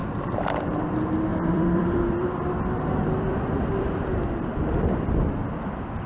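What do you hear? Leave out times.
Motor traffic heard from a moving bicycle over a steady rumble of road and wind noise.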